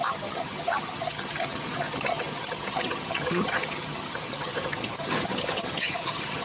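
Light, irregular clicks, taps and small splashes as hands work at the water's surface over the side of a small boat, over a faint steady high tone.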